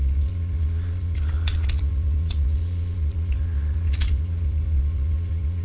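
Steady low electrical hum with a few faint clicks of a computer mouse scattered through it.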